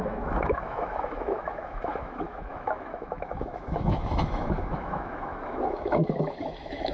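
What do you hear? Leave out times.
Water heard through a camera held under water: muffled churning and gurgling with bubbles, broken by many small clicks and knocks as swimmers dive to the bottom.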